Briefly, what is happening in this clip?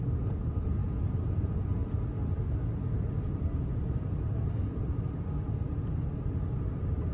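Airbus A350 airliner cabin noise on the approach: a steady low rumble of engines and rushing air with no breaks.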